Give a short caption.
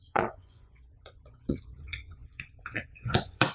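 A small cardboard product box and its wrapper being handled and opened by hand: irregular clicks, taps and rustles of card and thin plastic as a braided micro-USB cable and a paper leaflet are taken out.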